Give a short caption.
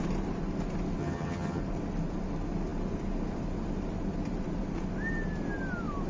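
Truck engine running with tyre and road noise, heard from inside the cab while driving.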